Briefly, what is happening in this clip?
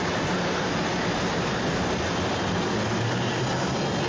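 Manila LRT Line 1 third-generation light-rail train pulling out of the station, wheels rumbling on the rails under a steady low motor hum.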